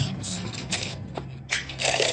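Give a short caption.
Printed paper car being folded and creased by hand along its glue tabs.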